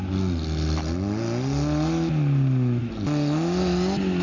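Off-road 4x4 engine revving hard under load during a tow on a dirt slope. The pitch climbs, drops back about three seconds in, then climbs again.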